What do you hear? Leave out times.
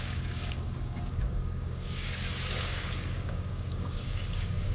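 Water pouring and trickling into a rice paddy herb planter as it is refilled to its level, the splashing swelling and easing several times over a steady low hum.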